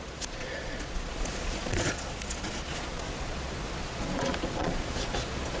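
Handling noise: a few light knocks and clicks, the sharpest about two seconds in and a small cluster near the end, over a steady hiss.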